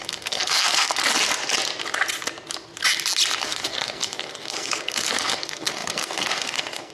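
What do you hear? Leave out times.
A trading-card pack wrapper being torn open and crinkled by hand.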